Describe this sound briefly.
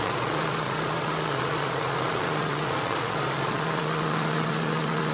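Rotary lawnmower's 3.75 hp single-cylinder four-stroke engine running steadily, just started for the first time after a full restoration.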